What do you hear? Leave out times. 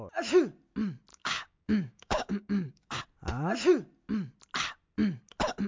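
A short test-tone beep.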